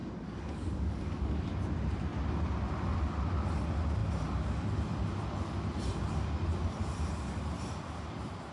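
A London Overground Class 378 electric train running over the level crossing. The steady rumble of its wheels on the rails builds about half a second in, stays loudest through the middle and fades near the end.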